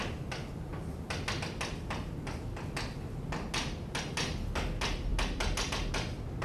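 Chalk writing on a chalkboard: an irregular run of short, sharp taps and scrapes as the strokes are made, several a second, thickest in the middle.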